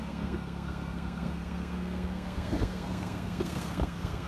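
Motorcycle engine running steadily while riding at an even pace, with road noise and a few faint small knocks.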